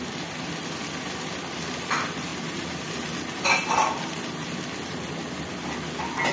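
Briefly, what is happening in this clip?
Watery chili-tomato sauce simmering in a wok with a steady sizzle. A metal spatula scrapes and knocks against the wok a few times.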